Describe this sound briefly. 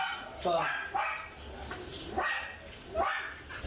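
Several excited voices talking and laughing, with a dog barking at intervals.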